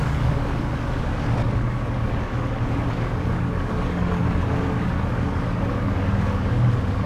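Wind and water noise out on open water, with the sound of moving water and wind over the microphone, over a steady low drone.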